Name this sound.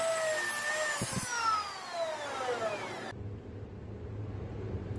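miter saw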